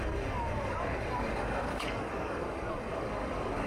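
Outdoor ambience: a steady low rumble with faint distant voices, and a single sharp click about halfway through.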